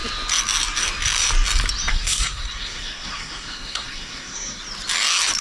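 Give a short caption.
Metal safety carabiners and pulley trolley of a high-ropes course harness scraping and clicking along the steel safety cable, in several short bursts.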